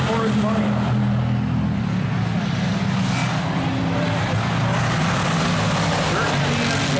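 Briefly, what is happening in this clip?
Hobby Stock race cars lapping an oval track, their engines running at speed throughout, with the engine pitch rising and falling as the cars work through the corners.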